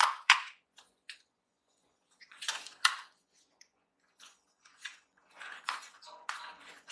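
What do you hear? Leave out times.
Packaging being handled and opened by hand: a small cardboard box and its foil inner packet rustling and crinkling in irregular bursts.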